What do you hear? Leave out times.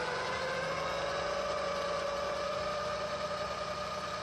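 Velvet Drive 5000 marine transmission turning on an electric-motor test dyno in left-hand rotation, pumping fluid through a cooler flow gauge.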